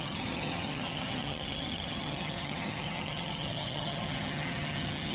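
Corded jigsaw running steadily, its blade cutting through a plywood sheet.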